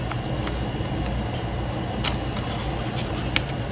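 Paper banknotes being handled and counted out, giving a few short, crisp clicks and snaps over a steady low background hum.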